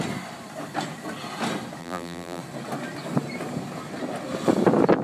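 Steam-hauled train running on the rails, with irregular clacks and knocks from the wheels and a louder surge about four and a half seconds in.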